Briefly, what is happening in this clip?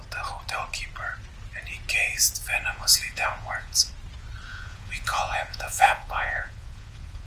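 Whispered narration: one voice whispering in a steady run of phrases, over a faint steady low background noise.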